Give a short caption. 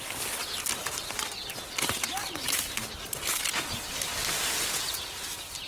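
Dry straw and palm litter rustling and crackling as it is pushed aside by hand and with a rod, with irregular small snaps and clicks, while searching around a hole for a cobra.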